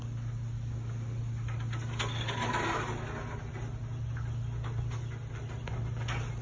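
Steady low mechanical hum, with a brief rustling burst about two and a half seconds in.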